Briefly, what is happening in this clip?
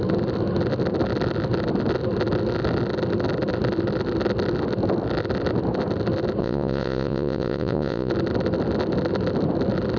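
Steady rush of wind across the microphone of a bike-mounted action camera, mixed with the hum of road-bike tyres rolling on a concrete road at speed.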